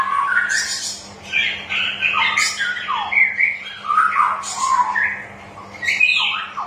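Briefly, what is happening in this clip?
Straw-headed bulbul (cucak rowo) singing: bursts of rich, bubbling, warbled phrases with brief pauses between them. A faint steady hum runs underneath.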